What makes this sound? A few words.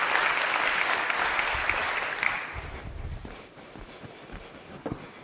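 applause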